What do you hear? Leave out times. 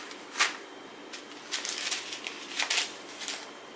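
Small zip-lock plastic bags full of resin diamond-painting drills crinkling and rustling as they are handled and spread out on a desk, the drills shifting inside. Irregular bursts of rustling.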